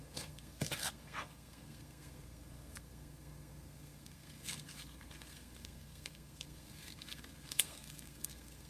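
Stiff grey magnetic slime being squeezed, stretched and torn by hand, giving scattered soft clicks and crackles. There is a small cluster about a second in, and one sharper pop shortly before the end.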